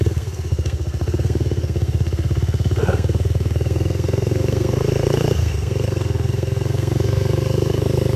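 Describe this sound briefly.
Motorcycle engine running steadily while riding along a road.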